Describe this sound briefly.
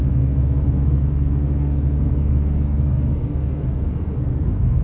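Car driving on the road: a steady low rumble of engine and road noise, with an engine hum that swells and fades several times.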